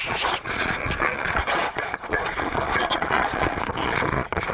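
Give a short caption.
Continuous rustling, scraping and low buffeting from a camera worn on a Siberian husky's back: the dog's fur and movement rub against the microphone, with wind rumbling on it, as the dog walks.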